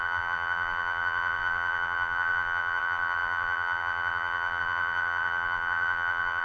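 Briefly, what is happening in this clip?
Sound decoder in an HO scale SD40-2 model locomotive playing an EMD diesel idling after startup: a steady high whine over engine noise from the model's small speaker.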